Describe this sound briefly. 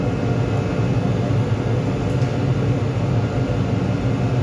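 Steady low drone and hum of a ship's machinery heard on deck.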